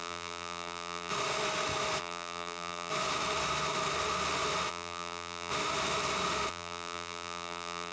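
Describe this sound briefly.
Steady hissing noise with a faint hum in it, starting abruptly and cutting off suddenly.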